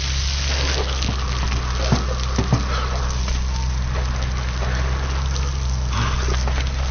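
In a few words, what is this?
shower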